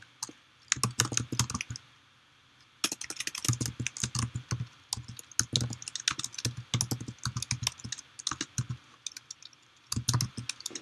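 Typing on a computer keyboard: runs of quick keystrokes, with a pause of about a second some two seconds in and a shorter pause near the end.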